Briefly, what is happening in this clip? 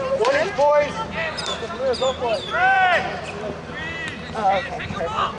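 Outdoor soccer match sound: players shouting to each other across the field, with a few sharp thumps of a ball being kicked.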